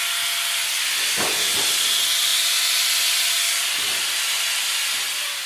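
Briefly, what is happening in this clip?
Handheld angle grinder with a cut-off disc slicing through the sheet-steel wall of an oil drum: a loud steady hiss with a high whine.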